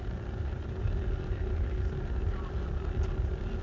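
Steady low rumble of a running engine, unchanging throughout.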